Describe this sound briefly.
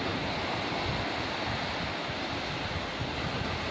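Small sea waves washing onto a sandy beach in a steady rush of surf, with wind rumbling on the microphone.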